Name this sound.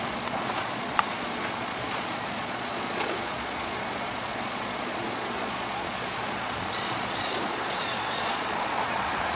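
insect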